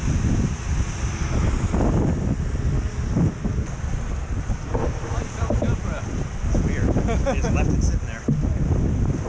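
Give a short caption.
Loud wind buffeting a GoPro's microphone, a rough, rumbling rush from the camera riding loose on the back of a moving truck.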